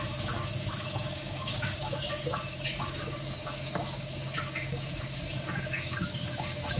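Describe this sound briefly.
Aquatec 8800 diaphragm booster pump running steadily, with a low hum and the hiss of water pushing through a reverse-osmosis/deionization filter unit. A few faint clicks come from a small screwdriver turning the pump's pressure adjustment down.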